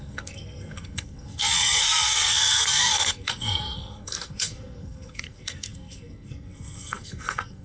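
Screws being driven back into a Graco Ultimate MX sprayer's housing: a loud grinding burst of about a second and a half, then a few sharp clicks and knocks of tools and parts being handled.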